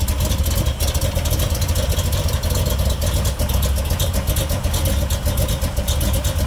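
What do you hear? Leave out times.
AMC 401 V8 idling through Flowmaster exhaust with a choppy, lumpy idle: the exhaust note pulses unevenly at a steady low engine speed, with no revving.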